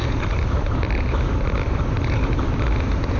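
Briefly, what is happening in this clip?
Wind buffeting the microphone of a GoPro on a moving bicycle: a loud, steady low rumble, with occasional light clicks and knocks.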